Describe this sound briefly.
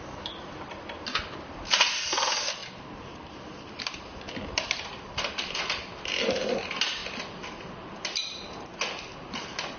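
A cordless screwdriver running in a few short bursts while a photocopier's side cover is unscrewed, with scattered clicks and knocks of the plastic cover panels being handled.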